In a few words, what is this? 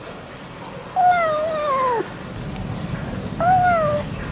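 kitten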